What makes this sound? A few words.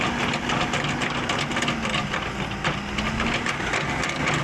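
concrete mixer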